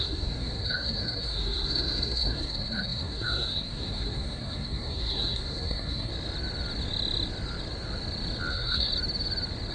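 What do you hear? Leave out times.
Pond ambience at night with crickets and frogs.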